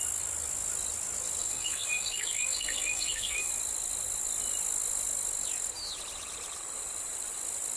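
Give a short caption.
Steady high-pitched chorus of field insects such as grasshoppers and cicadas.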